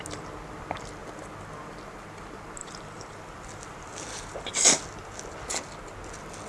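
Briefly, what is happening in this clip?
A person eating instant noodles: chewing mouth sounds in short, scattered bursts.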